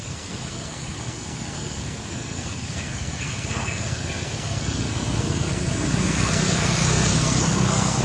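A motor vehicle running nearby as a steady low rumble, growing louder to a peak about seven and a half seconds in and easing a little after.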